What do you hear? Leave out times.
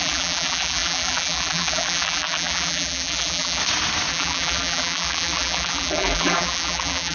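Green beans, broccoli and Brussels sprouts sizzling in hot oil in a frying pan, a steady hiss with a few short knocks now and then.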